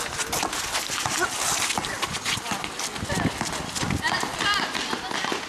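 Basketball players' running footsteps and a basketball bouncing on a hard outdoor court, an irregular run of sharp knocks, with players' voices calling out.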